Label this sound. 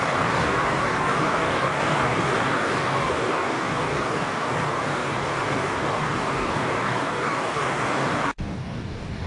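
rain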